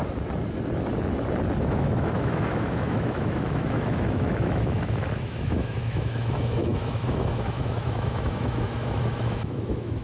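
Wind noise buffeting the microphone on a boat under way, over the steady low hum of its outboard motor and rushing water.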